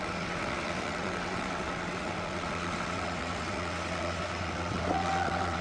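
Mobile crane's diesel engine running steadily while it holds a lifted steel space-frame section. About four and a half seconds in, a short high tone rises and holds briefly over the engine.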